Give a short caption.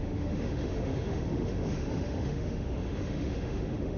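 Empty steel hopper cars of a freight train rolling past at track level, a steady rumble of wheels on rail.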